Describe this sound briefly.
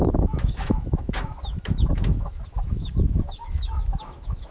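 Chickens clucking and peeping.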